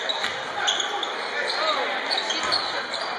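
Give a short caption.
Basketball bouncing on a gym's hardwood floor during play, under a steady mix of many voices shouting and talking from players and spectators.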